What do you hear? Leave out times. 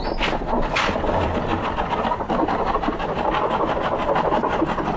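Sandpaper rubbed by hand over a bare wooden door panel: a continuous run of quick, dry scratching strokes.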